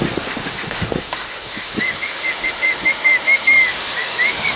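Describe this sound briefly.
Wind buffeting the microphone in uneven gusts over a steady hiss.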